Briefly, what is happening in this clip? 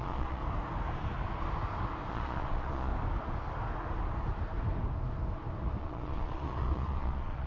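Steady wind rumbling on the microphone of a camera riding along on a moving bicycle, over a continuous rush of freeway traffic just beyond the fence.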